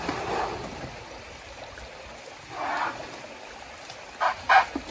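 Shallow forest stream trickling, with a short call about three seconds in and two short, loud animal calls in quick succession near the end.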